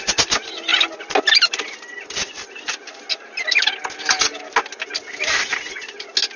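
Cats giving short, high, squeaky mews amid scattered clicks and rustles, as they crowd around a food bowl.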